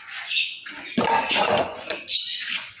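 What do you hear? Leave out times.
Small cage birds chirping in short irregular calls, mixed with handling noises.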